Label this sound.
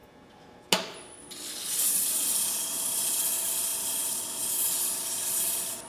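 wood lathe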